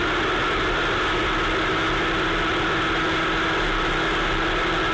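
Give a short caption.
Kid kart's small two-stroke engine running very loud and close up, holding one steady pitch with no rise or fall.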